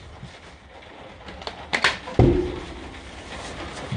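Handling noise from a cordless impact wrench being worked on: a few light clicks, then two sharp clicks and a heavier knock about one and a half seconds in as its plastic and metal housing parts are handled and fitted together.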